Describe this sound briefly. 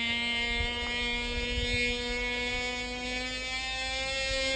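Tiny Cox two-stroke glow engine of a model flying wing, running at full throttle in flight with a high, steady buzz.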